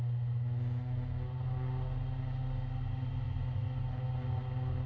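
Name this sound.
car engine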